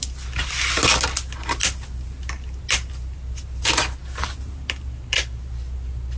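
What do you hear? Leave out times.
Irregular light clicks and taps of thin metal cutting dies being picked up and set down, with a few brief rustles in between.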